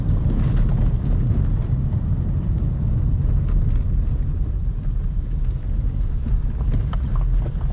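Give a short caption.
Car driving slowly over a rough, potholed gravel road.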